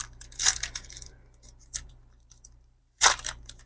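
The wrapper of a Panini Certified football card pack crinkling and tearing as it is ripped open by hand: a few short rips, then a louder, longer tear near the end.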